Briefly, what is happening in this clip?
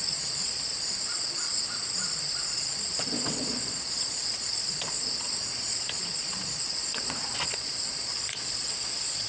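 Steady high-pitched chorus of insects that holds unchanged throughout.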